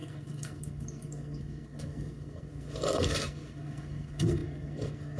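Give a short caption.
Kitchen knife cutting and scoring a whole mercan (common pandora) on a wooden cutting board.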